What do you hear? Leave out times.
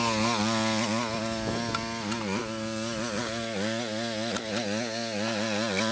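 Small single-cylinder 6.5 hp Briggs & Stratton gas engine running the hydraulic pump of a homemade mini excavator, its pitch wavering up and down throughout as the machine drives and works its hydraulics.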